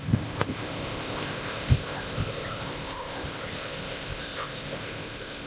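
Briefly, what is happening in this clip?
Steam tank locomotive Caledonian Railway No. 419 (BR 55189), a 0-4-4T, hissing loudly and steadily from escaping steam.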